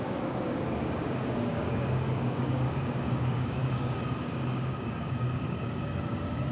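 A Taiwan Railway train running through the underground station platform, a steady rumble with a high whine, and a second whine rising in pitch near the end.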